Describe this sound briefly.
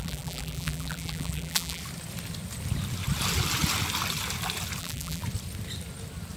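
Water trickling and splashing.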